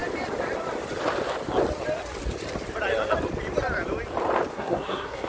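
Sea surf breaking and washing over a rocky seawall, with wind noise on the microphone. People's voices chatter over it now and then.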